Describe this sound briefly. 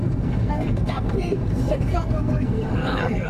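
Steady engine and road rumble inside the cabin of a moving Maruti Suzuki Ertiga, with voices talking over it.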